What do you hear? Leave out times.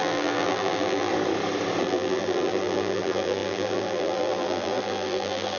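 Cordless Makita jigsaws cutting through timber boards: the 40V XGT barrel-grip JV001G and an older brushed 18V top-handle model, their motors humming steadily under a loud rasp of blades sawing through the wood.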